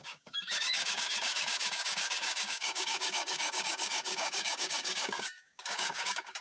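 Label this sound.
handsaw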